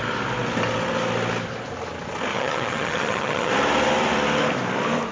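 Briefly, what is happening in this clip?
Mitsubishi Pajero SUV's engine running and revving as it drives slowly past close by.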